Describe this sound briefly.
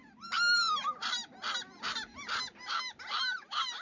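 A litter of very young puppies yelping in rapid, high-pitched calls, many overlapping, calling for their absent mother.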